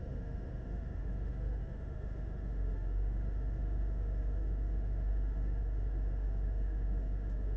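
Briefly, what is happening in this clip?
Car cabin noise.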